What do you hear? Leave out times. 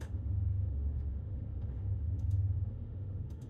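Scattered computer keyboard key presses and mouse clicks over a low steady hum.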